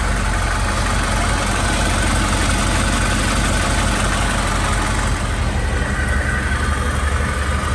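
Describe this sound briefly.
Alfa Romeo 105-series coupe's twin-cam inline four-cylinder engine idling steadily, warming up after a cold start.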